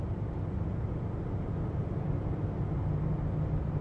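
Steady low rumble of a car driving, heard from inside the cabin: engine and road noise with no distinct events.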